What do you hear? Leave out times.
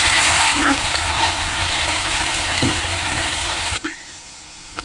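Onion and grated carrots frying in oil in a cast-iron pan over a wood fire.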